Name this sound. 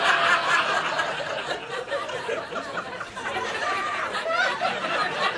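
audience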